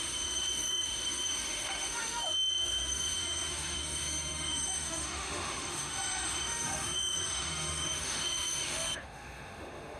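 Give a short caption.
Steady high-pitched jet whine over a broad rush of noise from a Boeing 747 on an airport apron.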